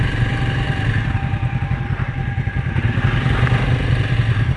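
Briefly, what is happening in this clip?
Suzuki King Quad 750 ATV's single-cylinder four-stroke engine running as it is ridden along a dirt trail. Its note shifts a little with the throttle.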